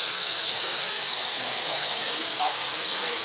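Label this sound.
hiss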